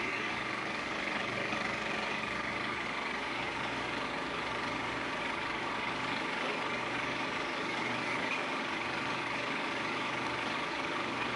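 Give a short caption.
Cinemeccanica 35/70mm film projector running steadily.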